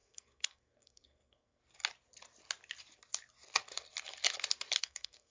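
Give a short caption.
Plastic candy wrapper crinkling in the hand.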